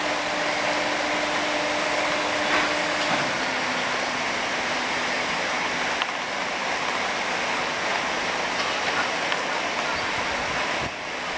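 Steady mechanical hum of the Anderton Boat Lift's hydraulic machinery as a caisson moves, a low drone over a rushing haze; the drone drops slightly in pitch about three seconds in.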